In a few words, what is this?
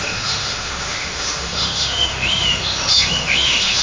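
bird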